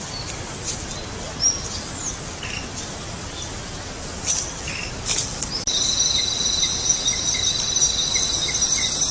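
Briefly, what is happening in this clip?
Night-time insect chorus: several steady, high-pitched cricket-like trills.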